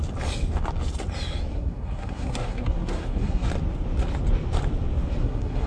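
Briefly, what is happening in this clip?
Wind rumbling on the microphone, with scattered light crunches of shoes on gravel.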